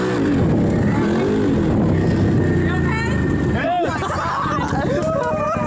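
An off-road vehicle's engine revving up and easing off twice as it drives, then voices shouting over it from about three and a half seconds in.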